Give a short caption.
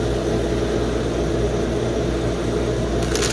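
Foil snack bags of Cheetos popcorn crinkling and rustling in several spells as they are opened and popcorn is scooped out by hand. Under it, a steady low machine hum from the rolled-ice-cream machine's refrigerated cold plate.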